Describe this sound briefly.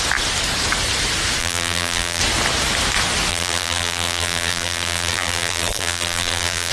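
Steady rain falling, an even hiss with a few sharper single drops standing out now and then.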